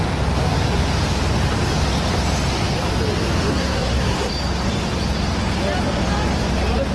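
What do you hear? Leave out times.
Busy city-street ambience: vehicle engines and traffic running under the voices of a crowd.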